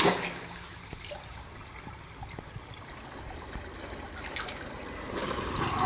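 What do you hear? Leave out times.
Water trickling and lapping.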